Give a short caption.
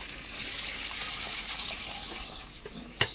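A large pot of rice boiling hard over a wood fire, bubbling steadily, with a few sharp clicks.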